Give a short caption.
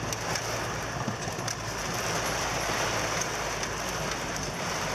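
Hail and rain pelting a car's roof and windscreen, heard from inside the cabin as a steady, dense patter, with the engine running underneath.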